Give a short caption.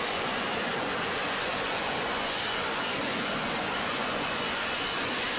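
Jet engine running at close range.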